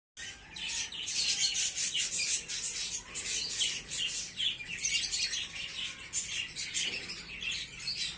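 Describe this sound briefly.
Small birds chirping, many short high calls overlapping without pause.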